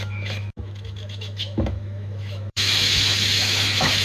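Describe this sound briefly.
Kitchen cooking sounds in a row: potatoes and utensils handled with scattered clicks and knocks.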